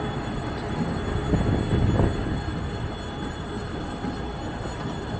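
Coupled pair of EP2K electric locomotives moving off with a passenger train and passing close by: a steady rumble of wheels and running gear on the rails, with a louder swell about two seconds in.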